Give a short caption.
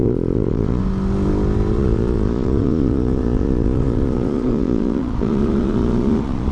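Husqvarna 701 supermoto's big single-cylinder engine pulling through a wheelie.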